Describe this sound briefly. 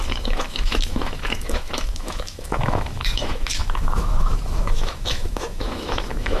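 Close-miked mouth sounds of a person chewing soft food (ugali, stewed cabbage and beef) eaten by hand, with a steady run of frequent small wet clicks.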